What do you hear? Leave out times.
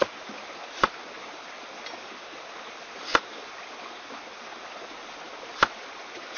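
Kitchen knife cutting a peeled potato on a wooden chopping board.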